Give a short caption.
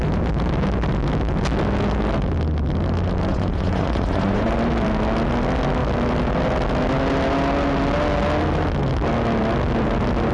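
Car engine heard from inside the cabin while driving on a snow-covered road. The engine pitch climbs steadily and drops back several times, as the revs rise through gear changes, over loud constant road and tyre noise.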